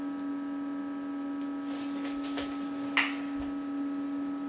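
Steady electrical hum from the running Agilent 54621A oscilloscope, one low tone with fainter higher overtones, and a single light click about three seconds in.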